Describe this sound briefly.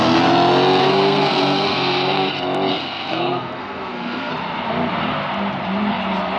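Two drift cars in a tandem battle, engines revving up and down over and over as they slide, with tyres screeching on the asphalt.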